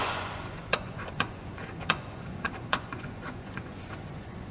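Sharp, irregular metal clicks and taps of a spanner and brake-line fittings being handled at a car's wheel arch, about half a dozen over a few seconds, after a brief scraping rush at the start.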